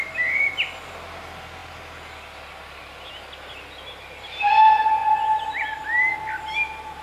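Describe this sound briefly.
Steam locomotive standing at a station: a steady hiss of steam.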